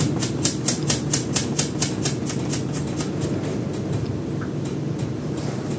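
A small collar bell on a cat tinkling in quick, even ticks, about four a second, which die away about three seconds in.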